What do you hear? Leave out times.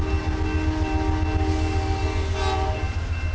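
Amtrak passenger train passing close by: a steady low rumble of the cars rolling over the rails, slowly fading as the Genesis locomotives pull away.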